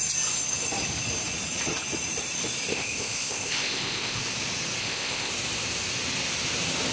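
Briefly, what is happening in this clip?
Self-serve car wash high-pressure wand spraying a steady jet of water onto a truck's tyre and wheel: a continuous hiss.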